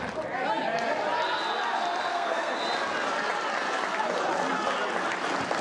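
A small crowd of football spectators and players shouting and calling out over one another at the final whistle.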